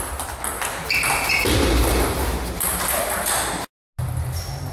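Table tennis rally: a celluloid ball clicks off bats and the table in quick succession, with brief shoe squeaks. The rally ends with a loud burst of noise a little under two seconds in.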